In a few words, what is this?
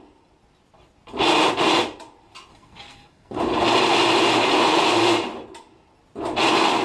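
drill press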